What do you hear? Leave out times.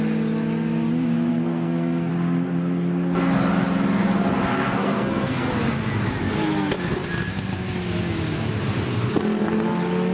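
Historic racing cars' engines at racing speed, one car after another, the revs rising and falling repeatedly through gear changes and braking for corners. The engine note changes abruptly a few times from car to car.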